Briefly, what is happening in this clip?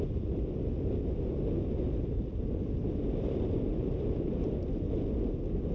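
Wind buffeting a GoPro's microphone on a fast downhill ride: a loud, steady low rumble.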